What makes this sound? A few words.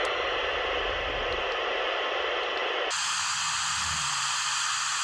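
CB radio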